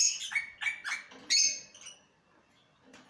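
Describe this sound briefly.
Lovebirds calling in short, sharp, high-pitched chirps.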